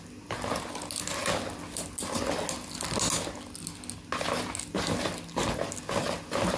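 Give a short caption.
Wire hand whisk beating thick martabak manis batter in a bowl.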